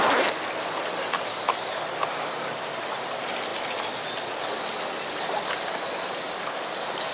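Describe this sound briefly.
Common kingfisher's shrill, high piping calls.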